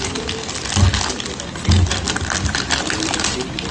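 Clear plastic bag around a smart speaker crinkling as it is handled: an irregular run of small crackles, with two dull bumps about one and two seconds in.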